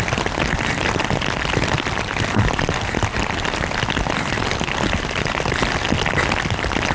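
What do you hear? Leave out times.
Folding snow shovel digging into and scraping snow beside a tent.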